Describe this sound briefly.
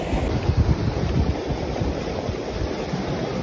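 Wind buffeting the microphone outdoors: a steady rushing noise with an uneven low rumble.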